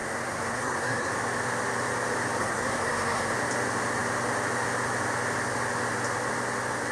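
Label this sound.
room tone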